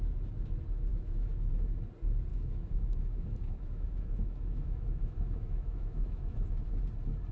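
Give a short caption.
Steady low rumble of a vehicle driving along an unpaved dirt road, heard from on board: engine and tyre noise.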